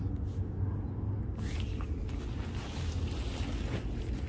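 Rustling of a large template sheet being lifted off foam mattress pieces, starting about one and a half seconds in, over a steady low rumble.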